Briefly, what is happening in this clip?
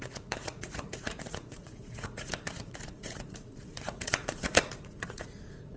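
Tarot deck being shuffled by hand.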